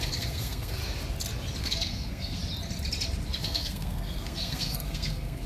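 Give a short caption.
Small birds chirping in short, scattered calls over a steady low rumble.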